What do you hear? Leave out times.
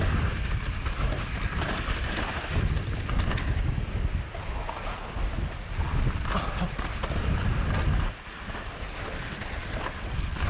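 Wind rushing over a helmet-mounted action camera's microphone as a mountain bike descends fast on loose, sandy and rocky dirt, with the crunch of the tyres and knocks and rattles from the bike over rough ground.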